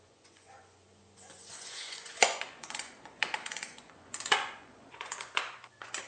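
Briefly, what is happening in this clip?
Aluminum extrusion frame and hardware being handled during assembly.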